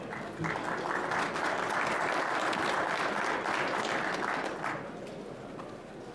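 Audience applauding, starting about half a second in and dying away about four seconds later.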